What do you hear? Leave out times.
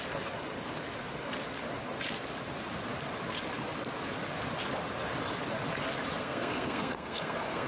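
Steady rain falling, an even hiss with scattered sharp ticks, growing slightly louder.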